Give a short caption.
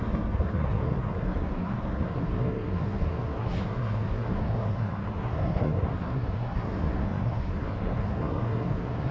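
Steady city road traffic noise, a continuous rumble of passing vehicles.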